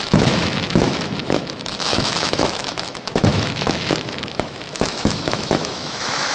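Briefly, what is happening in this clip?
Fireworks and firecrackers going off in quick succession, many sharp bangs and pops one after another.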